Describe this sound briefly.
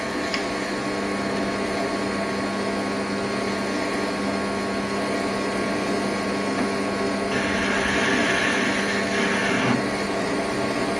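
Optimum D180 x 300 mini lathe running steadily, its four-jaw chuck spinning while a twist drill in the tailstock bores into the workpiece.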